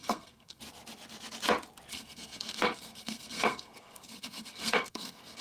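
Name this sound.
knife chopping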